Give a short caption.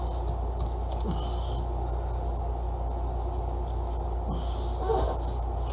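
A steady low background hum, with faint ticks and rustles of paper and yarn being handled.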